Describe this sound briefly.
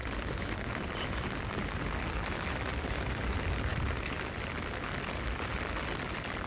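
Steady rain falling on a paved street, an even hiss and patter, with a low rumble coming and going.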